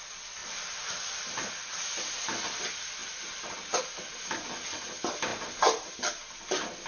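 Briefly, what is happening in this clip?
A steel spoon scrapes and knocks against an aluminium kadai while goat intestine fry is stirred, over a steady sizzle of frying.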